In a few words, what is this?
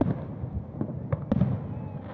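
fireworks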